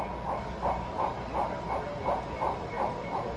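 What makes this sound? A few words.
model train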